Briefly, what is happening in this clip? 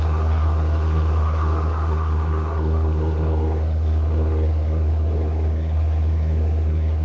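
Cessna 172's piston engine and propeller at full takeoff power, heard inside the cockpit as a loud, steady low drone.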